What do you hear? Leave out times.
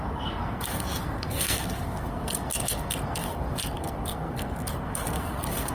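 Small hand trowel scraping and digging into loose garden soil: a series of short, gritty scrapes and crunches.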